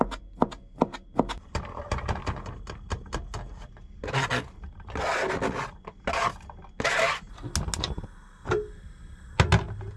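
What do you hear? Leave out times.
Knife chopping food on a cutting board.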